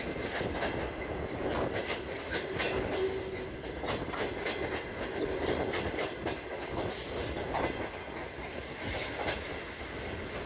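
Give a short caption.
Pakistan Railways Tezgam Express passenger coaches running over the track: the wheels rumble and clatter over rail joints.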